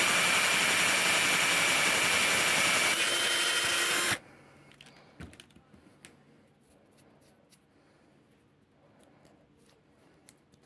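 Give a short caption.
Power drill boring a hole through red deer antler.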